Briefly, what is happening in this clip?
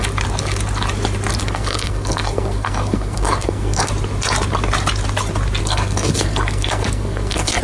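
Golden retriever crunching and chewing a dried, puffed pig-snout dog treat.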